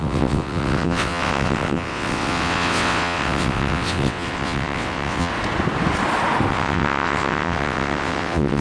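Street traffic: passing cars, their tyre and engine noise swelling and easing, with wind buffeting the microphone in a low rumble. Short knocks from handling the camera while walking are heard now and then.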